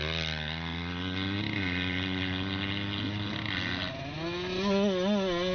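A motocross bike engine running, heard on board, its pitch rising and falling with the throttle. It revs higher and louder about five seconds in as the bike accelerates.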